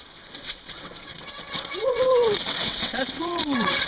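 Two drawn-out, wordless vocal calls from a rider, the first arching up and down and the second falling in pitch. Under them is a steady rattling hiss with small clicks from mountain bikes rolling over loose scree stones.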